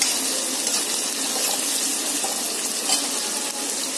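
Chopped onions sizzling steadily in hot oil in a kadai, being fried toward golden brown, with a few faint scrapes of a spatula stirring them.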